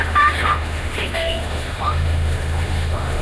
Fu You Lu, Shanghai City - walking in the Street
Very large number of tourists, Walking through a variety of shops, Traffic Sound, Binaural recording, Zoom H6+ Soundman OKM II